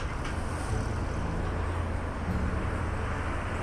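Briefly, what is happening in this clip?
Traffic noise from riding close behind a heavy lowbed truck: a steady, loud, low engine rumble with road noise.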